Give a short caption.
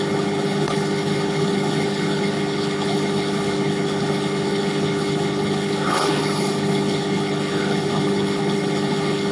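Steady electrical hum of reef aquarium equipment, several pitched tones held without change over a faint hiss.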